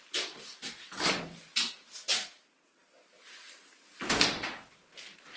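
A few light knocks, then a heavier thump about four seconds in as a refrigerator door is worked.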